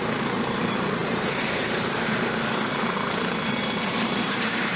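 Airbus Helicopters EC155B1 running on the ground with its main rotor turning: a steady mix of twin-turbine whine and rotor noise that does not change.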